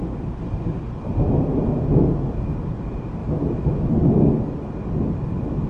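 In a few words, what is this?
thunder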